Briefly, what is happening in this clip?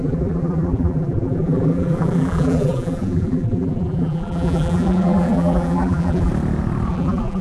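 Motorcycles riding past one after another over a steady low rumble. Each engine note swells and glides in pitch as the bike goes by, several times over.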